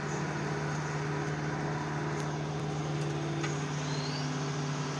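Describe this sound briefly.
12-ton digger's diesel engine running steadily, heard from inside the operator's cab while the bucket is worked, a constant low hum.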